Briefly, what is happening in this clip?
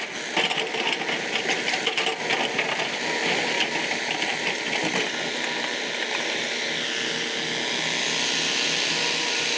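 Hyundai Robex 215L crawler excavator's diesel engine and hydraulics working steadily as it swings and digs.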